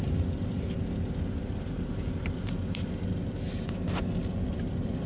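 Inside a moving car on a wet street: a steady low rumble of engine and tyres, with a light hum and a few faint ticks.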